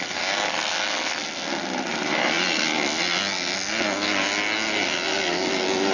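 Small underbone (bebek) racing motorcycles revving hard on a dirt grasstrack, several engines rising and falling in pitch as riders accelerate and back off.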